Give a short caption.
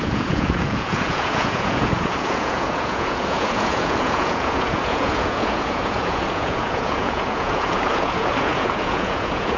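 Steady rush and slosh of floodwater as a car drives slowly through a flooded road, water pushed by the tyres and against the body.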